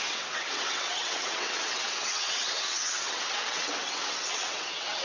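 Radio-controlled 2WD short course trucks racing on a dirt track: a steady hissing noise, with a few sharp knocks.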